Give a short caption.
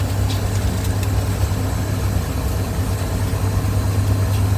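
Mercedes-Benz diesel bus engine idling with a steady low drone.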